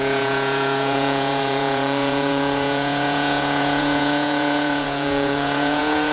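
Portable fire pump's engine running steadily under load, feeding water to the competition hoses, its pitch dipping slightly about four and a half seconds in.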